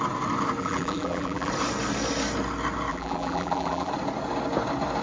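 Bench drill press running as its bit bores holes through a solid Corian block, with a brief louder hiss about one and a half seconds in.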